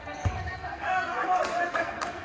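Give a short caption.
Basketball bouncing on a hardwood gym floor during play, echoing in the gym, amid steady shouting and talk from players and spectators.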